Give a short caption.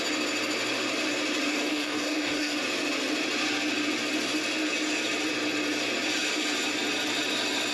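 Bandsaw running steadily while its blade cuts through two taped-together sheets of quarter-inch black HDPE plastic, a soft material that cuts easily. It is a continuous even hum with several steady tones throughout.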